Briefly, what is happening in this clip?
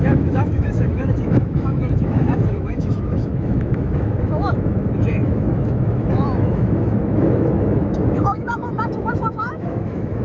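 1932 R1 subway car running through a tunnel: a loud, steady rumble of the wheels on the rails and the traction motors, with no let-up.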